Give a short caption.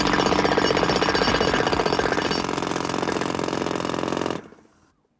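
Pneumatic jackhammer breaking up pavement.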